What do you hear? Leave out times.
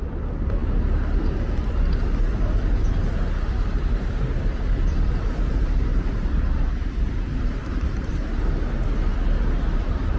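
Steady rumble of street traffic.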